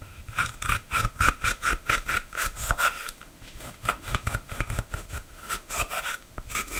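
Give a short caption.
A pointed metal tool scraping and crumbling pressed eyeshadow out of the pans of a plastic palette: rapid, repeated scratching strokes in runs, with short pauses between.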